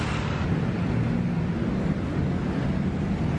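Steady road traffic noise: a continuous low engine rumble under a hiss, with a brief swell of hiss at the start.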